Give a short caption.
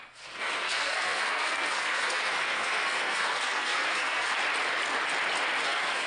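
Audience applauding.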